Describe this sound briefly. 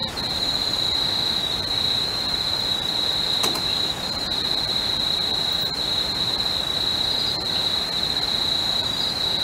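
A steady, high-pitched chorus of night insects, crickets trilling without a break.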